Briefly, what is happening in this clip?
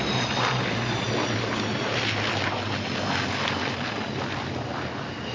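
Twin jet engines of a MiG-29 fighter rolling out along the runway after landing: a loud, rushing roar.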